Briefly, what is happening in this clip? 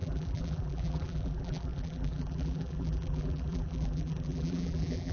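Steady drone of a small amphibious floatplane's engine and propeller in cruise, heard inside the cabin: an even low hum that does not change.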